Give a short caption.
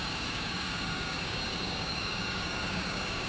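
Jet engine of an F-35 fighter running at idle: a steady high turbine whine of several tones over a rushing noise.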